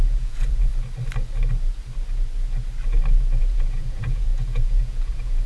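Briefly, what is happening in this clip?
Footsteps crunching through dry leaf litter and grass while stalking, over a steady low rumble.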